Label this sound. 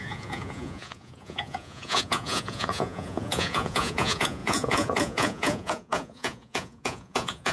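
hand tools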